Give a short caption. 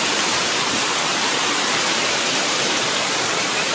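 River water pouring over a low concrete weir, a steady rush of churning white water.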